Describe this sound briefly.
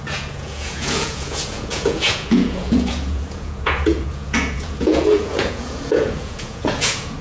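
Hand tools and small parts being handled on a workshop floor mat: scattered clicks, clinks and rustling.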